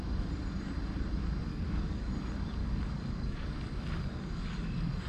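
Golf cart driving along, a steady low rumble with a few faint rattles.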